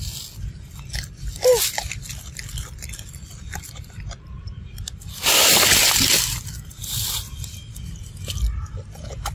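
A macaque chewing and biting food with small crunching clicks, and a louder, noisier crunching stretch about five and a half seconds in that lasts about a second.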